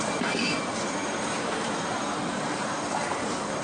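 Steady low hiss of room tone with no speech. There is one short, sharp sound about half a second in and a faint tick about three seconds in.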